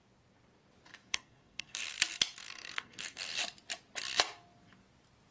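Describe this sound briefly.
Zenit 12XP 35 mm film SLR being worked by hand.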